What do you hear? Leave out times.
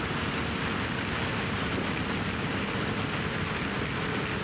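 Boat running at speed, its Suzuki 225 hp four-stroke outboard humming under a steady rush of wind on the microphone and water along the hull.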